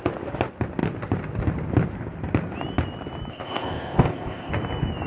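Fireworks display going off: a rapid, unbroken run of bangs and crackles. From about halfway in, a steady high-pitched whistle sounds over them.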